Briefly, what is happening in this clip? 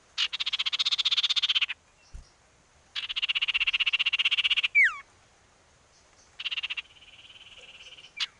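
Common iora singing.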